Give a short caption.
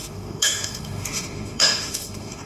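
Metal spoon clinking against a glass bowl while stirring caramel-coated popcorn.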